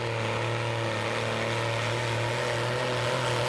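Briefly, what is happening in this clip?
Semi truck's diesel engine hauling a weight-transfer pulling sled under full load.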